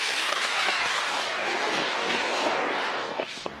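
A high-power rocket's J275 solid motor burning at liftoff: a loud, continuous rushing hiss whose tone sweeps downward as the rocket climbs away, fading and cutting out about three and a half seconds in.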